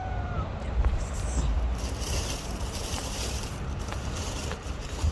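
Tabby cat gives one short meow right at the start, falling in pitch, followed by a steady low rumble.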